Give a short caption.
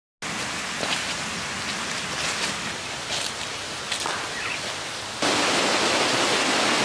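Steady rushing outdoor noise with a few sharp cracks.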